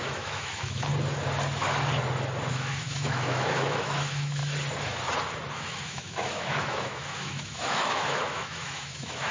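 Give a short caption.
Hands squeezing, scooping and crumbling wet charcoal sand in a tub of water.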